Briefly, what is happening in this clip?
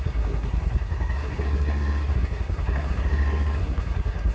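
2020 Polaris Ranger Crew side-by-side's engine running steadily at low speed as it is eased up onto a trailer, with a few sharp knocks along the way.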